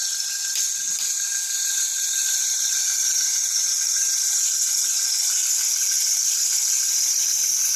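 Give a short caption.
Lego Technic bucket wheel excavator's electric motors and plastic gear trains running: a steady high whir with a constant whine, rising and falling in level, and a few sharp clicks.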